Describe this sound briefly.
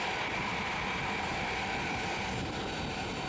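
Boeing 737-700's CFM56-7 turbofan engines running at taxi power: a steady jet whine and rumble.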